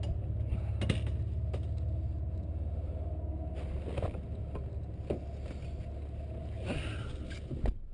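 Mazda pickup truck's engine idling steadily, with a few knocks as someone walks to it, then a door slamming shut about seven and a half seconds in; after the slam the idle sounds muffled, as from inside the cab.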